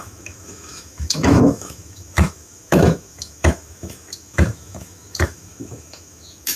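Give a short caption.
A 1cc Davies Charlton model diesel engine's wooden propeller being flicked over by hand: a series of short, irregularly spaced clicks, one per flick. The engine does not fire or run.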